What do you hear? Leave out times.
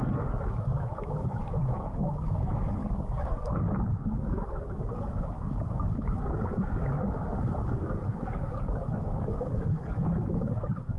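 Muffled, low rumbling water noise recorded by a camera held underwater while a snorkeler swims, dull and without any high sounds.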